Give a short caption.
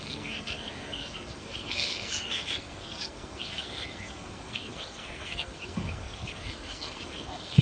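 Nestling birds calling: many short, high, wavering chirps repeated over and over at a low level.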